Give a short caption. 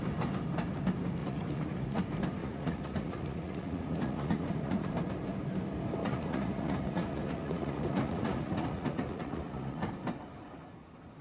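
Steam-hauled passenger train running past, its carriage wheels clicking rapidly over the rail joints.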